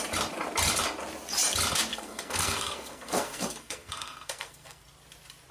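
1913 Stickney 1 3/4 HP hit-and-miss engine clattering, with sharp mechanical clicks and knocks roughly once a second that die away about three to four seconds in.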